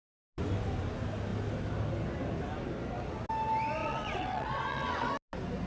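Street noise: a vehicle engine running with a low hum under crowd chatter, starting abruptly about half a second in. From about three and a half seconds in, voices call out loudly over it, and the sound cuts out briefly just before the end.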